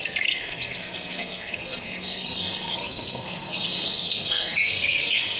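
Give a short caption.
Many birds singing at once, a dense chorus of overlapping high chirps.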